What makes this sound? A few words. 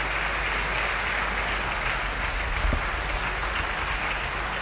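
audience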